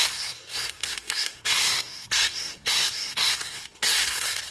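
Cordless impact wrench running in about eight short bursts, each with a short rising motor whine, as it spins out the 19 mm main bearing cap bolts of a Toyota 20R engine block.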